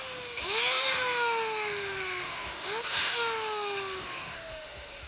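Electric hand planer shaving the edge of an old oak door in short bursts. Each time the motor whines up quickly and then slowly drops in pitch and fades: one run winding down at the start, two more starting about a second and about two and a half seconds in. The door is being planed down so it clears the baseboard.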